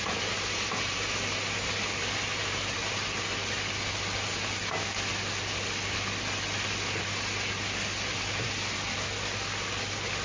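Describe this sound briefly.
Sausages, cabbage and corn sizzling as they are stir-fried in a frying pan, with a few sharp knocks against the pan.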